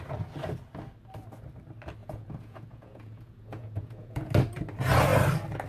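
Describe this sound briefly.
Cardboard from a cereal box being handled and laid on a plastic paper trimmer: scattered knocks and taps.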